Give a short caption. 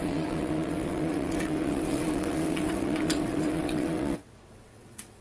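Steady electric hum of aquarium equipment, such as the air pump running the sponge filters, with a few faint clicks.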